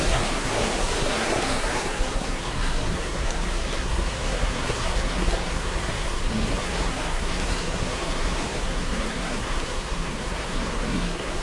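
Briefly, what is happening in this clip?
Ocean surf breaking and washing steadily in a rough inlet, with wind buffeting the microphone as a constant low rumble.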